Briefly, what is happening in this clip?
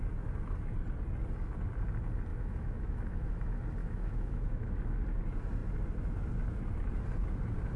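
Car driving along a town road, heard from inside the cabin: a steady low rumble of engine and tyre noise.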